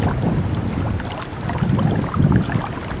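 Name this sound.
wind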